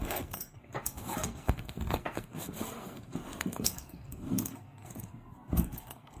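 Fabric camping-chair backpack being handled and its front pocket opened: rustling cloth with a zipper and scattered small clicks and clinks, irregular throughout.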